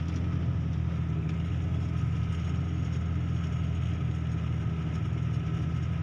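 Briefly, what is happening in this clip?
Caterpillar 777E haul truck's V8 diesel engine running steadily under way, heard from inside the cab, with a deep, even drone.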